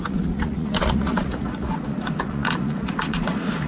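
Light, irregular clicks and taps of a small plastic RC truck body being handled and prodded, several in quick clusters about a second in and again near the three-second mark.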